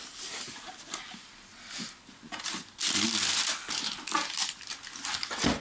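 Cardboard shoebox being handled and its lid worked off: cardboard rubbing and scraping, loudest for about a second halfway through, with light clicks and one sharp knock near the end.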